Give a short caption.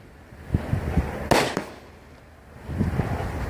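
Consumer 200-gram, 25-shot firework cake (Alien Fireworks' She's Packing Heat) firing.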